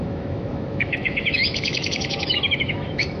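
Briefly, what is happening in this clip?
A small songbird singing.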